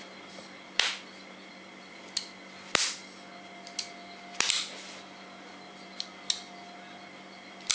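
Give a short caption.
Folding pocket knife being flicked open and shut one-handed, the blade snapping into place with sharp metallic clicks: about a dozen at uneven intervals, several in quick pairs.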